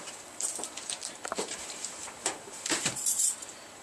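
Handling noise from a removed 14-inch laptop LCD panel being turned over in the hands: scattered light clicks and small scrapes, with a few louder ones about three seconds in.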